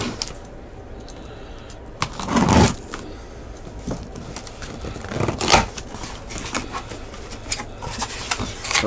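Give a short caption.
Hands handling and opening a cardboard case of trading-card boxes.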